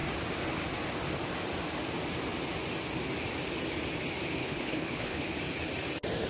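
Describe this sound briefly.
Waterfall pouring over rock ledges and splashing into a shallow pool: a steady, loud rush of water.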